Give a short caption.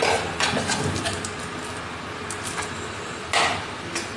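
Ground moong dal being added from a bowl into a pan of ghee.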